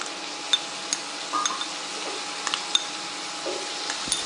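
A steel spoon clinking against a small bowl as ginger-garlic paste is scraped out into a clay cooking pot, about half a dozen light clinks. Under them, a faint sizzle of sliced onions frying in oil.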